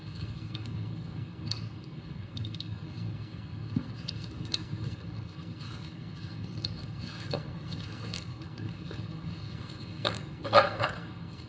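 Handling noise from 3D-printed plastic rocket parts and wire being moved and fitted together on a table. Scattered soft taps and one louder clack about ten seconds in, over a steady low hum.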